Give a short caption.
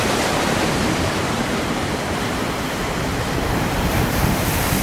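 Stormy sea surf with wind.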